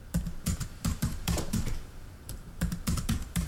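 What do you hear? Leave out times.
Typing on a computer keyboard.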